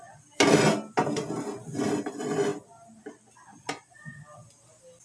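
A nonstick frying pan scraping and rattling against the metal grate of a gas stove as it is shifted on the burner, for about two seconds. Near the end comes a single sharp click.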